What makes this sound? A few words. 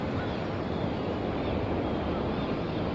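fishing rod cast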